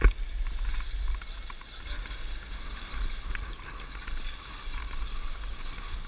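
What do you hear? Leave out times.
Skis sliding and hissing over packed, chopped-up snow, with a low wind rumble on the microphone.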